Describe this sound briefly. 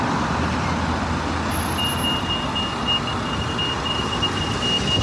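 Street traffic.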